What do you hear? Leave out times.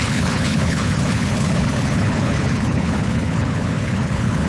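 Falcon 9 first stage's nine Merlin engines during ascent, heard from the ground as a steady low rumble with some crackle.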